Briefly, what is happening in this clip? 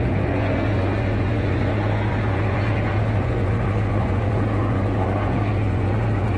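Steady drone of distant engines, a constant low hum under a dense rushing noise, with no single vehicle passing close.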